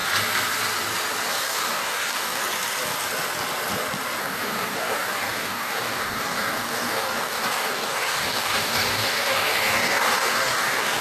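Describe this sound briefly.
Steady hissing railway ambience of trains.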